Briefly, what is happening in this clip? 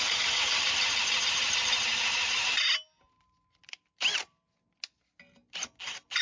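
Milwaukee M18 brushless cordless hammer drill/driver drilling through rusty steel plate with a twist bit. It runs in several bursts.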